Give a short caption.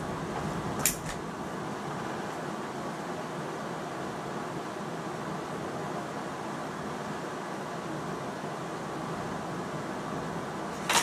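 Steady background hum with three short, sharp clicks as a Hatsan Striker 1000x .22 break-barrel air rifle is handled and reloaded with a pellet.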